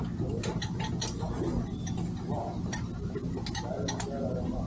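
Irregular light clicks and knocks of hands working at a boat's lines and fittings, with a louder knock right at the start, over a steady low hum.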